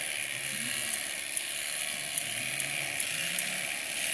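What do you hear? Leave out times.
Electric sheep-shearing handpieces running with a steady high buzz and scattered sharp clicks as they cut through fleece.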